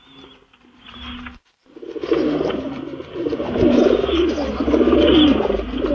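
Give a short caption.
Domestic pigeons cooing.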